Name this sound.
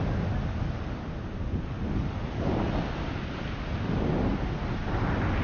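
ocean surf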